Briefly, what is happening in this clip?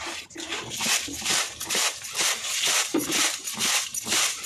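Rice grains hissing and rattling on a woven bamboo winnowing tray as the tray is shaken and tossed.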